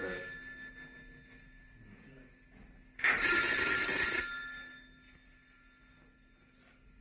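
A bell ringing: a ring already under way fades out in the first second, and a second ring of about a second and a half starts about three seconds in, its tone dying away over the following second. The rings come about four seconds apart.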